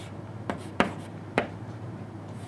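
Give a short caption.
Chalk drawing on a chalkboard: a string of short, sharp taps and clicks at irregular intervals, a couple of dozen in all, as lines are struck onto the board, over a faint steady low hum.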